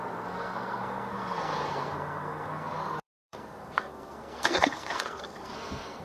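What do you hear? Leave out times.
River water running and gurgling, a steady rush with a faint low hum beneath it. After a short break, a few sharp clicks and knocks of handling sound over the water.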